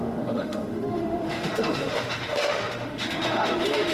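Low, indistinct voices and murmur in a gym, with one short, loud sound about two and a half seconds in.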